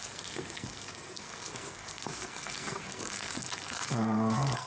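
Thick buckwheat galette batter being whisked in a stainless steel bowl: soft wet stirring with faint irregular clicks of the wire whisk. Near the end a person gives a short hum.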